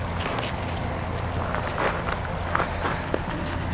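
Footsteps scuffing and crunching on dry packed dirt and grit in a few soft, irregular steps, over a steady low hum.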